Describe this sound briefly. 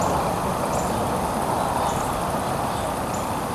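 Steady rushing of a shallow creek flowing, with faint high ticks scattered through it and one sharp click late on.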